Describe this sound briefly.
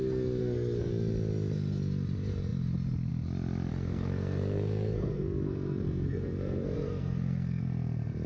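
Pit bike's single-cylinder engine at speed on track, its revs climbing and dropping again and again as the rider accelerates out of corners and backs off into them.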